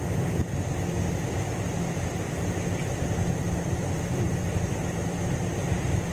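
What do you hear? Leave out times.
Small boat's engine running steadily, a low drone with a faint high whine over it.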